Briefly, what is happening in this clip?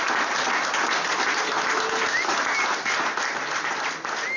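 A small audience applauding, with a few voices calling out over the clapping.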